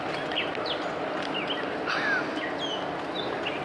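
Wild birds chirping outdoors: several short calls and one falling whistle over a steady background hiss. Two sharp clicks, about a second in and near the middle, stand out as the loudest sounds.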